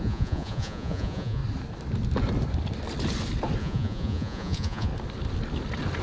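Wind buffeting the microphone while a mountain bike rolls fast over a gravel trail, with tyre rumble and scattered clicks and rattles from the stones and the bike.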